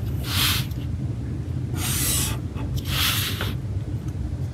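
A pen drawing straight lines along a ruler on paper: four faint scratchy strokes, each about half a second long.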